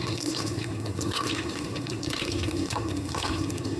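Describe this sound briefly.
Cat lapping water from the stream of an electric pet water fountain: quick wet clicks of the tongue over the fountain's steady pump hum and running water.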